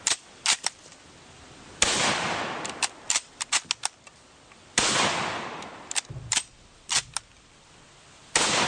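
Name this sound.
rifle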